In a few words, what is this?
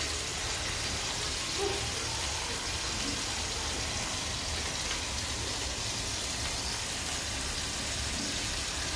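frying steak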